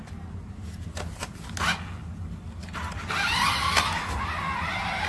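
Twin electric drive motors of a remote-control formula racing car whining as it drives across artificial turf. The sound gets louder about two and a half seconds in, with a wavering pitch as the speed changes.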